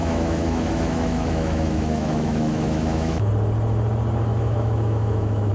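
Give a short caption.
Airboat engine and propeller running loud at speed, the pitch rising and falling several times with the throttle.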